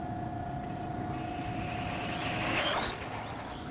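Electric Losi XXX-S RC car making a high-speed pass: the motor whine and tyre noise build to their loudest about two and a half seconds in, then drop sharply in pitch as it goes by. A steady high hum runs underneath, and a single sharp click comes near the end.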